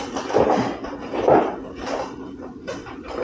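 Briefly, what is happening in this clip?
Small metallic clicks and clinks of screws and a hand tool as a case cover is screwed back onto an e-bike frame.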